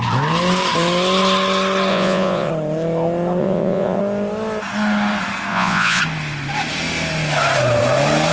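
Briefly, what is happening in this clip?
Rally cars, among them BMW E30 coupés, driven hard one after another, engines revving up and dropping back over and over through gear changes, with tyre noise as they slide through the corners. The sound changes abruptly a few times as one car gives way to the next.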